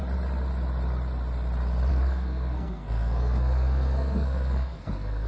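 Wheeled forestry skidder's diesel engine running steady and loud while it drags logs through mud, dipping briefly twice, about three and five seconds in.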